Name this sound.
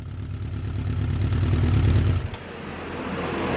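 motorcycle exhaust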